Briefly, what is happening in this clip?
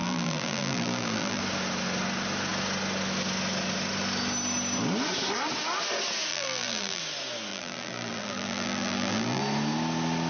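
Lamborghini Murciélago V12 revved while standing: several quick throttle blips rising and falling in pitch, a spell of steady idle.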